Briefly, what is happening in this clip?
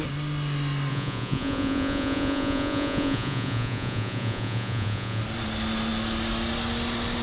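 2022 Yamaha XSR900's inline three-cylinder engine through its stock exhaust under hard riding. The pitch climbs under throttle, drops sharply at several upshifts, and sinks when the rider rolls off for bends.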